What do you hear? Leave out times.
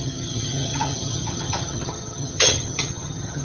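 Paratha dough starting to cook in a hot, dry non-stick frying pan: a low steady hum with a few scattered sharp ticks from the hot pan.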